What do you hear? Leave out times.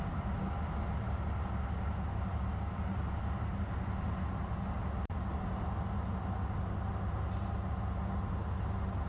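Kinki Sharyo light rail train running along the track: a steady, deep rumble of wheels on rail and motors that holds even throughout.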